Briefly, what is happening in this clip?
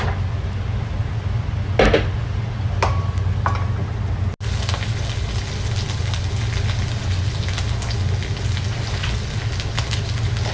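Blended onion and garlic sizzling quietly in a pan over a steady low hum, with a few knocks of a wooden spoon against the pan.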